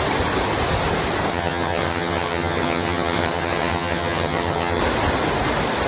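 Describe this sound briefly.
Night insects calling over a steady hiss.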